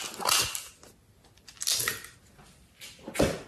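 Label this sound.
plastic containers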